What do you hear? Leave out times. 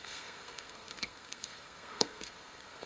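Craft knife blade scoring a curved line into thin wood sheet in short repeated strokes: faint, irregular scratches and clicks as the tip goes back over the line to deepen the score.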